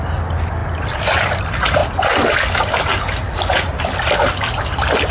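Golden retriever splashing in a small collapsible paddling pool, pawing at the water and dunking her head: a run of irregular splashes starting about a second in, the loudest a little past two seconds in.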